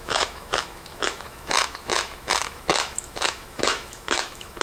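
Close-up chewing of a whole crisp, salted scorpion: a steady run of sharp, brittle crunches, about two a second, as the shell shatters between the teeth.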